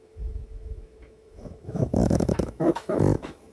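Handling noise from the recording phone being picked up and repositioned: a soft bump, then a couple of seconds of rubbing and scraping against the microphone.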